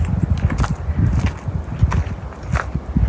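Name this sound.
footsteps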